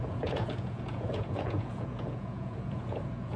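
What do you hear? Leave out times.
Scattered light clicks and knocks of hand tools and metal parts being handled on a workbench.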